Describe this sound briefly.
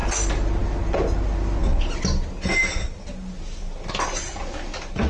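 A Sujata mixer grinder being handled without running: its plastic lid is fitted onto the stainless-steel jar and the jar is set onto the motor base. A scattering of clicks and knocks.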